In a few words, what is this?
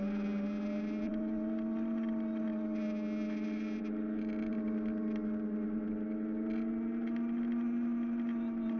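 electric motor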